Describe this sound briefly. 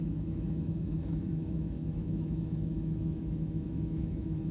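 Jet airliner's turbofan engines spooling up to takeoff power, heard inside the cabin.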